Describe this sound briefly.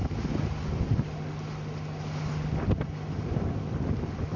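A passenger ferry's engine hums steadily under water noise.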